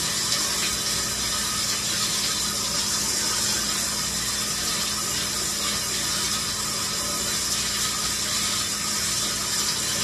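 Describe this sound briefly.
Kitchen faucet running steadily into a sink as raw chicken legs are rinsed under the stream.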